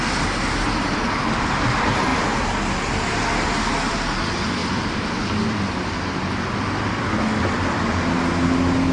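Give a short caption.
Steady traffic on a wet multi-lane boulevard, cars passing with tyre hiss off the wet road.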